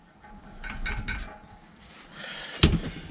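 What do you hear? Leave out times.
Workshop handling noises: small metal parts clinking and a paper gasket being fitted on a steel tractor oil pan.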